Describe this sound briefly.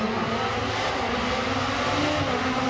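Renault Clio S1600 rally car's high-revving naturally aspirated four-cylinder engine driven hard.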